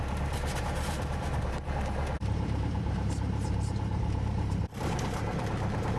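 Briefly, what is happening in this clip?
Cessna 172S's four-cylinder Lycoming piston engine and propeller running steadily at low power while the plane taxis, heard from inside the cabin.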